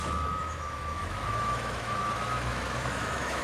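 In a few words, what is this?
backup alarm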